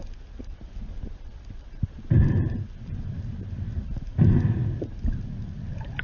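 Water rushing and swirling, heard underwater, in two surges about two seconds apart over a steady low rumble.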